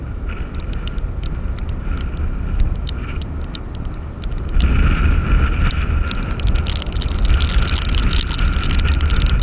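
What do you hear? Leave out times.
Storm-force gusty wind buffeting the phone's microphone over heavy surf, with rapid ticks of blowing sand striking the phone.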